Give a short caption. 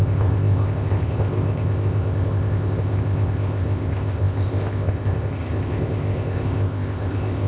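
Small engine of a John Deere riding lawn tractor running steadily under way, heard close up from the machine itself.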